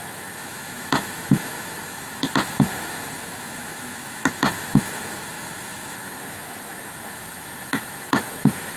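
Sharp, dry clicks in short groups of two or three, a group every two to four seconds, over a faint steady hiss.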